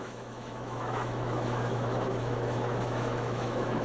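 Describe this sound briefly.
Small child's shopping cart rattling as it is pushed along a tiled supermarket floor.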